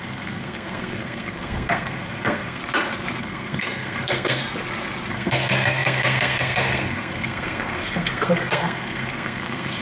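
Long metal ladle stirring thick red split lentil dal in a stainless steel saucepan, scraping and knocking against the pan now and then. About five and a half seconds in comes a quick run of about eight knocks. Under it all is a steady hiss from the simmering pot.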